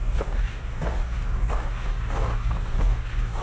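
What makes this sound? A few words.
footsteps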